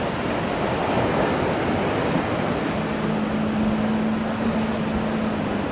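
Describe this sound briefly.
Small motorboats' engines running over steady surf and rushing water.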